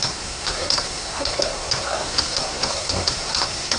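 Typing on a computer keyboard: about fifteen quick key clicks at an uneven pace as a line of text is typed.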